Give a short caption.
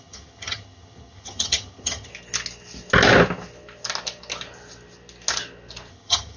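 Plastic zip-top bag full of icing crinkling as it is handled, with the clicks of kitchen scissors opening and snipping off one corner.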